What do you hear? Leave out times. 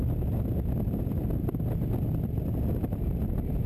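Indian motorcycle's V-twin engine running steadily at cruising speed on the move, with wind rushing over the bike-mounted microphone.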